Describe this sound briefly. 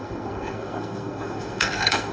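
Metal knife and fork clinking and scraping on a plate: scattered sharp clinks.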